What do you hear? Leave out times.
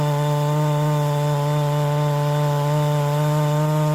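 Clone two-stroke chainsaw with a 36-inch bar and full-chisel chain running under load, cutting through a thick log of green hardwood.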